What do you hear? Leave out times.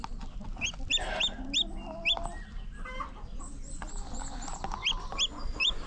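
Chicks peeping in quick runs of short, high-pitched notes, with a brooding hen clucking lower in between.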